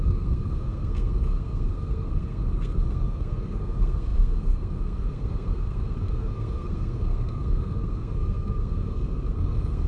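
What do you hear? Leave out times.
Steady low rumble of wind and tyre noise from a bicycle on the move, with a thin steady whine and a few light clicks.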